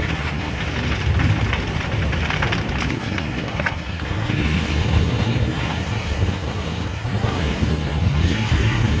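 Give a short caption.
Large barn fire burning.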